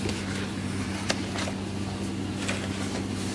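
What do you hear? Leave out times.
Steady low hum of room noise, with scattered light clicks and scrapes of a kitten's claws on a wooden step ladder, about six in all.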